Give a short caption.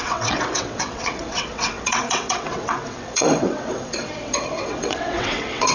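Metal spoon stirring and scraping a thick paste in a ceramic cup.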